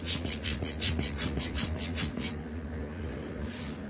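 Quick, even puffs of air from a hand-squeezed alcohol ink air blower (Tim Holtz blower tool), about six short airy bursts a second, pushing wet ink outward into petals. The puffs stop about two and a half seconds in.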